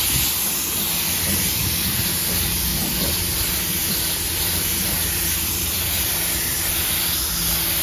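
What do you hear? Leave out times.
Gravity-feed compressed-air spray gun hissing steadily as it sprays primer onto car bodywork.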